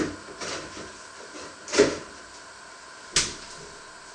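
Someone handling things in a kitchen: three sharp knocks, the loudest about two seconds in, with lighter clatter between them.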